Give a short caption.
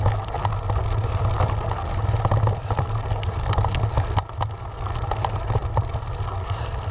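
Giant Trance mountain bike riding fast over a loose stony track: a steady low rumble of the tyres and dense rattling and clatter of the bike and its mounted camera.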